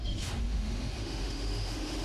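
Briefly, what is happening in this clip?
Jet engine spooling up: a turbine whine climbing steadily in pitch over a loud rushing roar.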